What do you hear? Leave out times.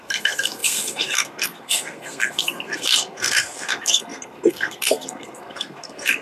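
Mukbang eating sounds from cup jelly with red grapes: a plastic spoon clicking and scraping in clear plastic cups, with wet squishing, slurping and chewing of the jelly and grapes. The sounds come irregularly.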